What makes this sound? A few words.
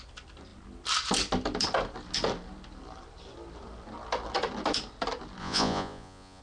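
spinning top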